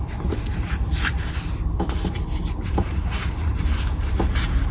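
Hands squishing and pulling apart MadMattr modeling dough: a faint crumbly rubbing and crackling with scattered small clicks.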